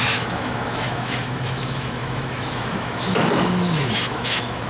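Short hiss of an aerosol can of penetrating oil sprayed onto a rusted sway bar link nut. About three seconds in comes a louder, brief sound falling in pitch, then two very short hisses near the end.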